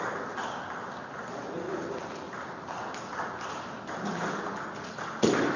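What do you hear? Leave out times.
Table tennis ball ticking back and forth between the rackets and the table in a rally.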